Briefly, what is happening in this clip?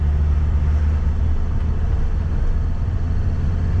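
Troller 4x4 driving along: a steady low engine drone mixed with road noise, heard from inside the vehicle.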